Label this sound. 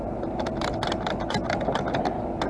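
clicking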